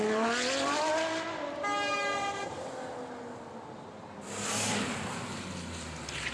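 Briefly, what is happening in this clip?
A car accelerating hard past.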